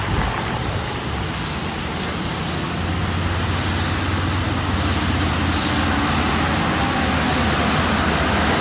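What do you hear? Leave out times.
Ambulance engine and tyres growing louder as it drives up and passes close.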